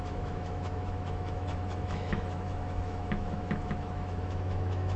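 Felting needle stabbing wool into a needle-felted barn owl's body, heard as faint, irregular light ticks about two a second over a steady low hum.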